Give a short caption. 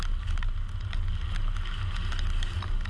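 A car driving on a rain-soaked road, heard from a camera mounted outside beside the rear wheel: a heavy, steady low rumble of wind and road noise, with the hiss of tyre spray and many small sharp ticks of water hitting the camera.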